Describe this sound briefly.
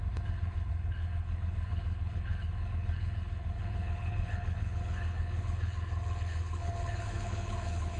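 GE diesel-electric locomotives, a BNSF Evolution-series unit and a CSX AC4400CW, running under power as they pass. Their deep engine drone.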